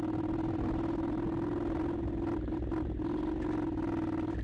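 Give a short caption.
Honda NC700's parallel-twin engine running steadily as the motorcycle rides a gravel dirt track, with clattering from the rough surface.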